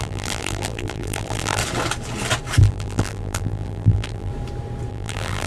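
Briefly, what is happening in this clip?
Foil trading-card pack wrappers crinkling and rustling as packs are handled and torn open, with cards being handled.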